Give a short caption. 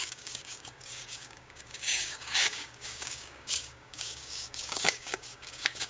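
A sheet of paper being sliced with a very sharp high-speed-steel knife and handled: a string of irregular rustles and cutting strokes with short pauses between them.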